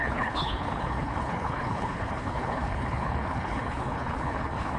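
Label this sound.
bird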